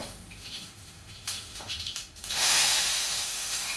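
Hot tempering oil with mustard seeds and chillies poured from a small cast-iron pan into a yogurt-based curry: a few light knocks, then a sudden loud sizzle about two and a half seconds in that slowly dies away.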